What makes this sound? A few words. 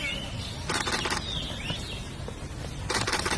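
bird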